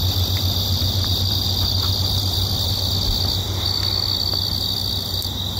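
A steady chorus of night insects chirping in a constant high-pitched drone, with a low steady hum underneath.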